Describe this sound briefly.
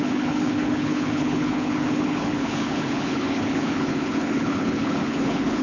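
Lobster boat's engine running steadily under way, its pitch shifting a few times, with wind and water rushing past.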